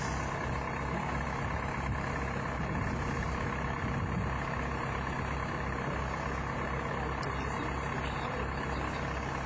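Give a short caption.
Heavy engine idling steadily.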